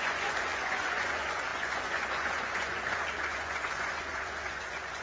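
Audience applauding, a steady wash of clapping that eases off slightly toward the end.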